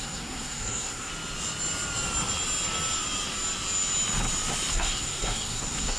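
Electric motor and propeller of an Art-Tech T-6 Texan RC model plane whining high overhead, its pitch drifting slowly as it flies past. A few low bumps come about three and a half to five and a half seconds in.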